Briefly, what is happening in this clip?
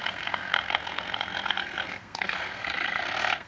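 Homemade toy boat's small motor running and its propeller churning the water in a plastic tub, with a few brief breaks.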